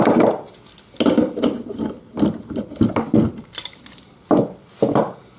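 Hammer blows on a stuck steel gearbox sprocket and shaft: about ten irregular metallic strikes, each with a short ring, to knock the sprocket loose after the puller failed to move it.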